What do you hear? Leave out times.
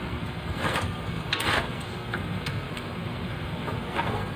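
Metal stove parts being handled: a few scattered scrapes and knocks over a steady low hum.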